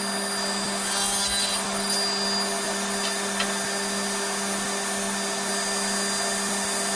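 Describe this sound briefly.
Table saw running steadily, with a few short bursts of cutting as a small wooden block is fed through the blade along the fence.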